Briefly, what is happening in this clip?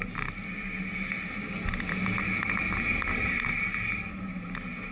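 Vehicle engine running while driving along a street, its pitch rising and falling as it speeds up and slows.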